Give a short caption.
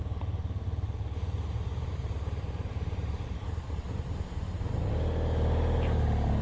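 Motorcycles riding at low speed with a steady low engine hum and road and wind noise.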